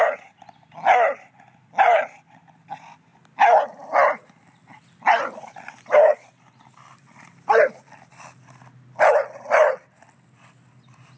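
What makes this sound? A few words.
dog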